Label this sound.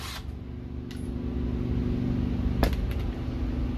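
cordless driver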